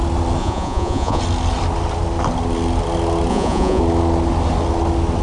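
BMX bike clacking twice on concrete, sharp hits about a second in and again just over a second later, over a steady low rumble and hum.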